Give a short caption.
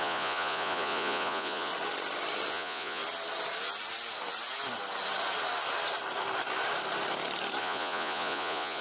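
KTM 250 dirt bike engine being ridden hard.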